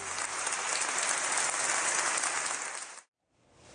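Audience applauding, cut off abruptly a little after three seconds in, leaving a brief silence.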